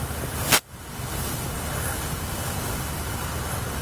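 Steady low rumbling noise on the microphone, broken by a sharp click and a brief dropout just under a second in.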